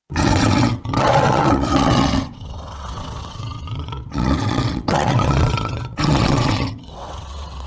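Male lion roaring: starting about half a second in, a run of loud, deep roars with quieter stretches between them, cutting off abruptly just before the end.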